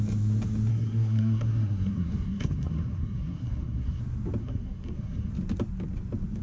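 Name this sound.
vehicle engine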